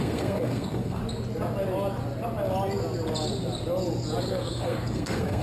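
Hockey players calling out to each other in a large rink, with the clatter of sticks and play around the net. A sharp knock sounds a little after five seconds in.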